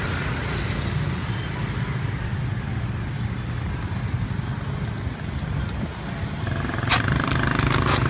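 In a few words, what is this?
tape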